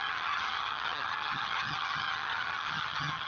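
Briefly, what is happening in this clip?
Birds calling.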